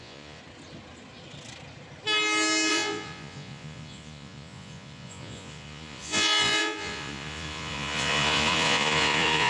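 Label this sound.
train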